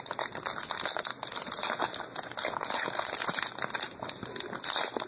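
Foil booster pack wrapper crinkling as it is handled, a quick run of short crackles with a louder one near the end.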